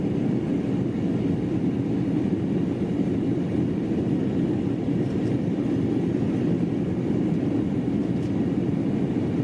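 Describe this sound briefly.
Steady cabin noise inside an Embraer ERJ-195 airliner in flight: the even drone of its CF34 turbofan engines and airflow along the fuselage. It is deepest and loudest in the low range and does not change.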